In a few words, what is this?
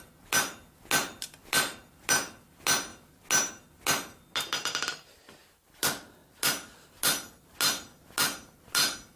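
hammer on anvil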